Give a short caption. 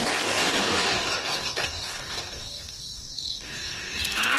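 Toy train running on its track.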